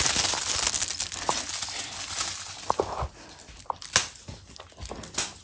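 Crinkling and rustling with many light clicks, busy for the first two or three seconds and then thinning to a few scattered clicks.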